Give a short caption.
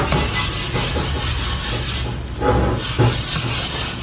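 Silicone spatula scraping and rubbing against a stainless steel mixing bowl as egg whites are folded into cake batter, in irregular strokes with a few sharp clicks.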